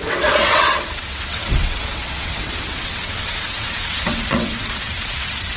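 Rice and vegetables sizzling steadily on a flat-top steel griddle, with a metal spatula scraping and knocking against the griddle plate several times as the rice is worked.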